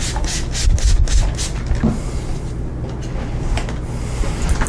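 Hand-pumped plastic spray bottle misting water over a tray of unbaked cinnamon rolls before their second rise: a quick run of short spritzes, about three or four a second, that stops about one and a half seconds in. A single knock follows about two seconds in.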